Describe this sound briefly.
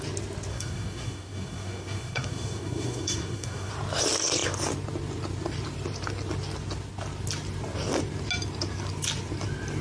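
Eating a bowl of instant noodle soup.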